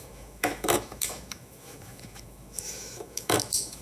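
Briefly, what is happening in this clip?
Plastic LEGO pieces clicking and rattling as they are handled and pressed together.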